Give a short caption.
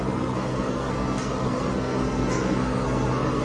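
Electric fan running steadily: a rush of moving air over a low motor hum.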